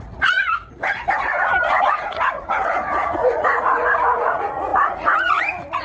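Dog barking and yelping over and over in alarm at a fake tiger toy, in short, high, bending calls with brief pauses.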